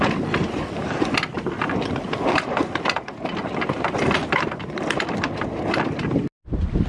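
Sailboat underway: a steady rush of wind and water with many sharp clicks and knocks. The sound cuts out for an instant near the end.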